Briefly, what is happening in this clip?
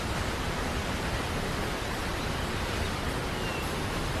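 Steady rush of a waterfall and river, an even noise with no distinct events.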